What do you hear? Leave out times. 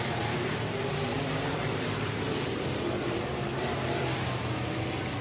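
Engines of several dirt-track race cars running at speed around the oval, a steady loud drone heard from the stands.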